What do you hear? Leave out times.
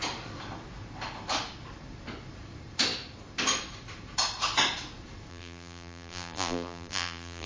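Metal hand tools clinking and clanking irregularly: sockets and a wrench being picked out and tried on bolts to find the right size, with a dozen or so sharp metallic knocks spread unevenly.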